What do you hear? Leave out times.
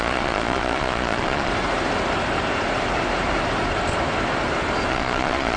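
Class 293 (ex-DR V100) diesel-hydraulic locomotive's engine running steadily at close range.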